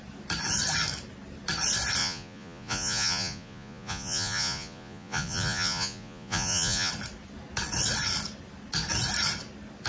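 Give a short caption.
140-grit stone on a KME guided sharpening system stroked along the steel edge of a paring knife under light pressure.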